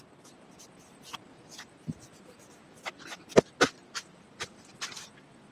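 Irregular short scratches and clicks of a small hand tool scoring a ring into lychee tree bark (girdling), with two sharper clicks about three and a half seconds in.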